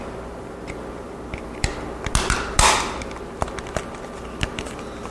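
Plastic case halves of a TV remote control being snapped back together: a quick run of sharp clicks about one and a half to two and a half seconds in, the loudest last, followed by a few lighter clicks.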